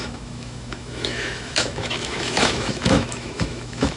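A few soft knocks and rustles of items being handled and set down, the loudest about three seconds in.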